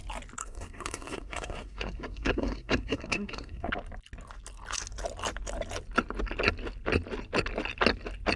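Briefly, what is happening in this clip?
Close-miked crunching and chewing of a fried, breaded long cheese stick, in quick crisp crackles.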